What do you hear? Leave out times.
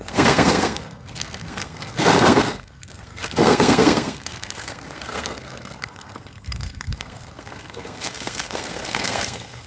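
Plastic snack packaging crinkling and rustling as it is handled: the shrink-wrap of a multipack and the puffed-snack bags themselves.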